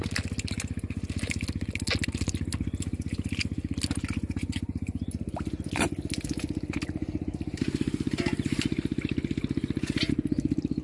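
Wet mud squelching and water splashing and dripping as hands grope through a drained pond bed for fish, with many small sharp clicks and splashes. Under it a small engine chugs steadily in the background.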